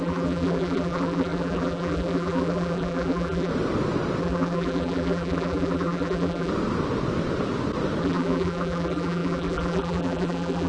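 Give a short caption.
Steady rush of flowing river water, an even noise with no let-up, with some wind on the microphone.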